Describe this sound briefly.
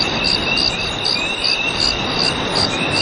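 Crickets chirping in a summer night chorus.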